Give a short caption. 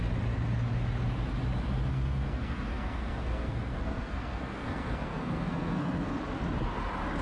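Road traffic on a town street, cars passing, under a steady low rumble of wind across the microphone while cycling.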